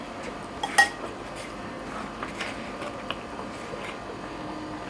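Cutlery clinking against a plate during a meal: one sharp, ringing clink about a second in and a few lighter taps.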